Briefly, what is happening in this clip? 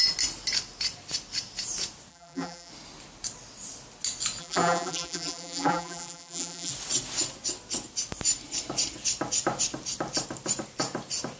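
Steel parts of a small homemade pulley puller being handled.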